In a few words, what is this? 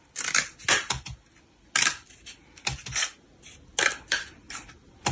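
scissors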